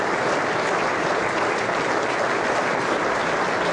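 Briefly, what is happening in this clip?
Audience applauding, many people clapping at an even level with no let-up.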